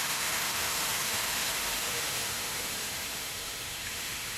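Hot frying pan sizzling as a blue cheese and cream sauce is poured into it, the hiss steadily dying down.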